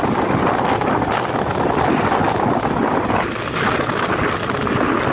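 Wind buffeting the microphone on a moving scooter, mixed with the rush of engine and road noise, steady throughout. It cuts off suddenly just before the end.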